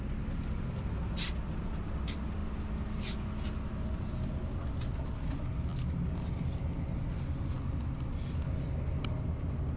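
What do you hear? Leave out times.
Steady low rumble of a Hino common-rail diesel coach's engine and tyres heard from inside the passenger cabin while it cruises, with scattered light clicks and rattles.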